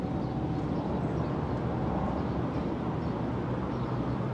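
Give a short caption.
Motor scooter running while being ridden.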